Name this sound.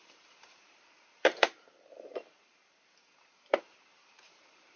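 brush on paper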